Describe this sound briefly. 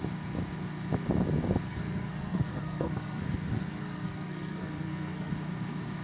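Portable generator's engine running at a steady hum throughout.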